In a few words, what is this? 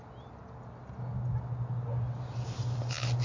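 golf drive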